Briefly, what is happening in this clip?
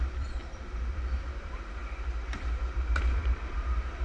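Electric go-kart driven at speed, heard from a camera mounted on it: a continuous low rumble of wind and chassis vibration with a faint motor whine that rises and falls.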